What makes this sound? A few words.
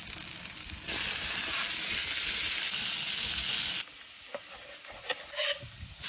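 sizzling fish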